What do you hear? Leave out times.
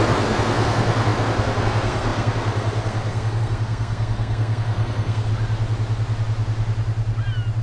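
Recorded ocean waves.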